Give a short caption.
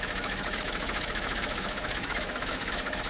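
Toy remote-control excavator's small electric motors and plastic gearboxes buzzing as its arm and bucket move, with a thin whine that stops and starts.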